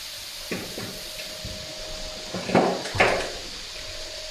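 A few dull knocks, two louder ones close together a little past the middle, over a faint steady hum.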